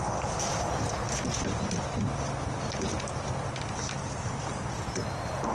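Wheaten terrier puppies scuffling and playing on grass, heard as faint scattered taps and scuffs, with a few soft thumps about two seconds in. A louder, steady rush of noise begins near the end.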